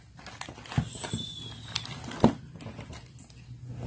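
A spring airsoft rifle, a KAC PDW replica, knocking several times as it is handled and set down on the floor, the loudest knock about two and a half seconds in.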